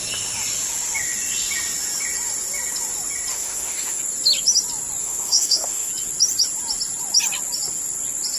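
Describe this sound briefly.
Many birds calling and chirping.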